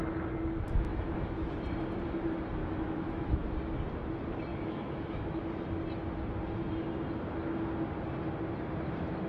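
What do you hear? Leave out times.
Airbus A330-300's General Electric CF6 turbofan engines running on the ground.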